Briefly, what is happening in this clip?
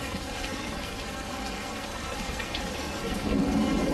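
Steady rain falling and splashing on a patio.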